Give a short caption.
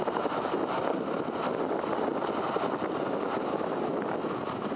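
Fendt 826 Vario tractor's diesel engine running steadily under load while pulling a tillage implement through the soil.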